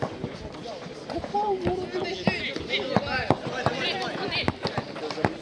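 Streetball game in play: a basketball bouncing and players' feet knocking on the court in an irregular patter, under voices calling out.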